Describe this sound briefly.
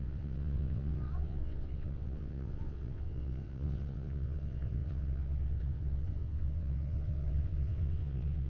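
City street ambience: a steady low rumble of traffic, with indistinct chatter of passing pedestrians.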